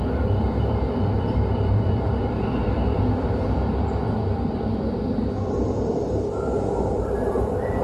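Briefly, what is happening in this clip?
Field recording of unending road traffic played back in a hall: a steady, dense rumble with no lull.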